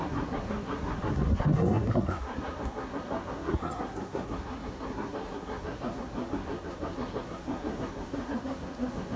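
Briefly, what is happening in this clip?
Steam locomotive pulling a train away, its exhaust beats in a steady rhythm, fading and swelling as it draws off into the distance.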